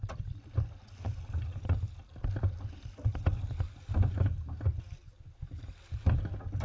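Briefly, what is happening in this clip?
Kayak being paddled: paddle strokes in the water with sharp knocks and taps against the hull and camera mount, over an uneven low rumble.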